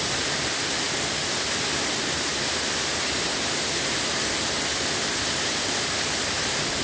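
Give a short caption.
Tall mountain waterfall pouring down a rock face into a pool.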